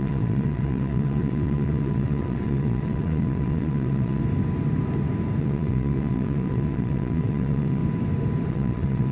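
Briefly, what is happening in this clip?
Steady cabin noise inside a Boeing 737-800 with its CFM56 engines at idle while holding before takeoff: an even low rumble with a thin steady high tone over it.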